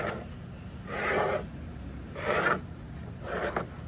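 A locked caliper's jaw tip scribing a line into an aluminum panel as it is slid along the edge: four short scratchy strokes, about a second apart.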